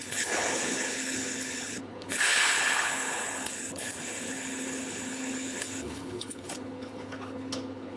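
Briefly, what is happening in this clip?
TIG welding arc on small steel bracket pieces.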